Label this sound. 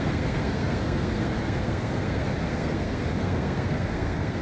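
ocean waves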